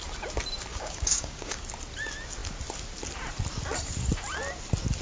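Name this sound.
puppy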